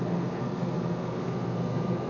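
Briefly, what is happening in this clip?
Stainless-steel front-loading washing machine running its wash cycle.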